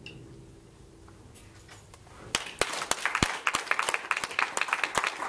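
Timpani ringing fading away after the last stroke of the solo, then, about two seconds in, a small group of people clapping.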